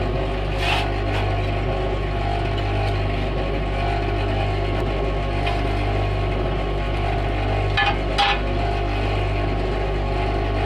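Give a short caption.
Steady drone of a forge's air blower forcing air into the fire, which throws up sparks.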